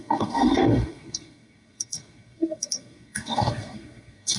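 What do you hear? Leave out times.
Quick pairs of sharp clicks, typical of a computer mouse being clicked, between louder bumps and rustles of things handled on a desk.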